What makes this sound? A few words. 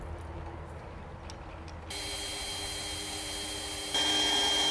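power tool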